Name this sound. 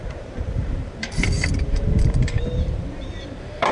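car parts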